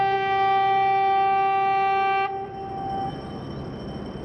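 TEP70BS diesel locomotive's horn sounding one long, steady blast of about two seconds that cuts off sharply. It is followed by the steady noise of the approaching train.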